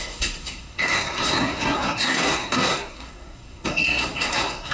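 Kitchen utensils and measuring cups clinking and clattering: a flurry of clinks for a couple of seconds, a short lull, then a few more near the end.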